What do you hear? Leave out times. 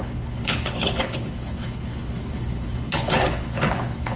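Irregular light clicks and taps of a plastic instrument-cluster cover being handled and its small screws being set in place by hand, with a few sharper knocks.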